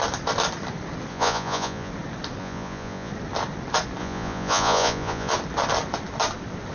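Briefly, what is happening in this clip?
Plastic layers of a stickerless megaminx puzzle clicking as it is turned by hand, in bursts of rapid clicks separated by short pauses.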